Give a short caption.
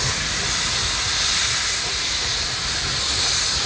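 Steam locomotive hauling a train of ore hopper cars: a steady low rumble of the cars rolling on the rails, mixed with the rushing sound of the locomotive working.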